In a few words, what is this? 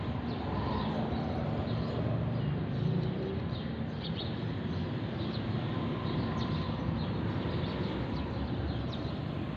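traffic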